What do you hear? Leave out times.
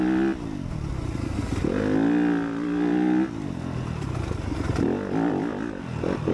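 Dirt bike engine revving hard and cutting back again and again.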